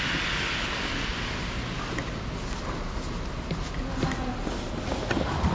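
Steady low rumble and hiss of an underground car park, with a few faint taps of footsteps in the second half.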